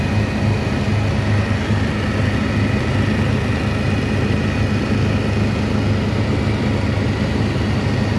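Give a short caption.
Steady engine drone and rushing air inside an airliner cabin in flight: a constant low hum with a few faint, steady whining tones above it.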